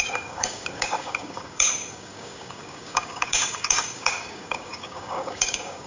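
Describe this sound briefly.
Small metal whisk stirring in a small glass bowl, its wires clinking against the glass in scattered light ticks.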